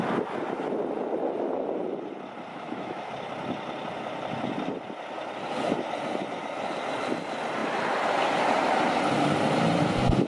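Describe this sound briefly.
Heavy truck traffic passing on a highway.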